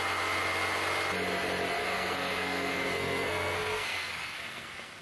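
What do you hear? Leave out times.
Handheld corded power saw cutting through hardboard sheathing.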